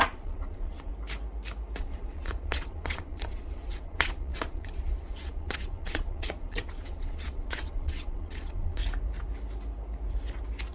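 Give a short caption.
A tarot deck being shuffled by hand.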